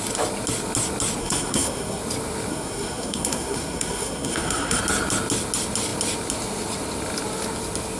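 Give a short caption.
Metal palette knife faintly scraping and tapping on a palette while mixing oil paint, working yellow and brown into a flesh colour.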